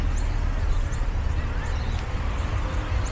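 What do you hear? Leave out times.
Outdoor park ambience: a steady low rumble with short high bird chirps now and then.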